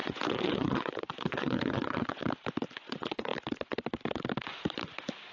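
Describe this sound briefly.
Rain.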